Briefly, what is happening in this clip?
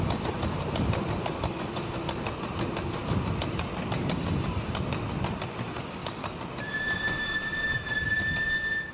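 Miniature steam train rolling past, its carriage wheels clicking rhythmically over the rail joints.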